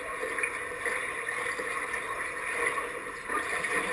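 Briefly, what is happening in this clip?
Steady wash of water lapping and gurgling against a camera sitting at the waterline of an indoor pool.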